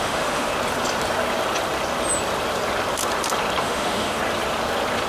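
Steady rushing background noise, with a few sharp clicks a little over three seconds in: a Eurasian siskin cracking sunflower seed husks. A single brief, high, thin bird note comes about two seconds in.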